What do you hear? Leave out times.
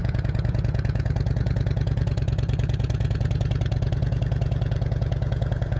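2008 Harley-Davidson Ultra Classic's 96-cubic-inch V-twin idling steadily with an even pulse through aftermarket slip-on mufflers, just after being started.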